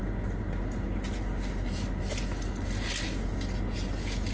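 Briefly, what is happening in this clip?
Close-up chewing and mouth sounds of someone eating takeout, with scattered small clicks.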